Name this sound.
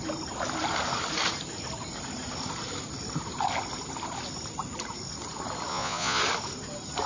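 insects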